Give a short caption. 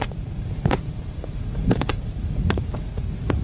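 Irregular sharp clicks and knocks of scrambling over bare rock with a handheld camcorder.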